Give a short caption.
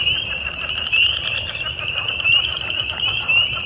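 A dense chorus of frogs calling, many short, high, rising calls overlapping without a break, with a fainter, lower layer of calls beneath them.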